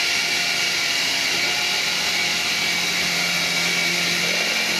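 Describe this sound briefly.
Five-blade mosaic tile-cutting saw running steadily as its blades cut through stone tiles under a cooling water spray, a steady whine over a hissing grind.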